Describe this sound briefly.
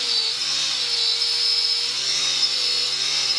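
Electric angle grinder with a cup brush running steadily at speed, scrubbing tarnish off an acid-treated metal buckle held against the brush.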